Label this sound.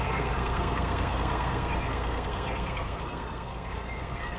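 tractor engine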